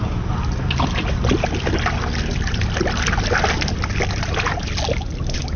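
Small irregular splashes and trickling water at the surface as a fishing handline is worked by hand, over a steady low rumble.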